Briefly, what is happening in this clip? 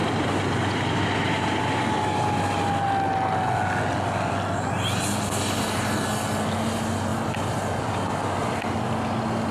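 Radio-controlled model airplanes' motors and propellers.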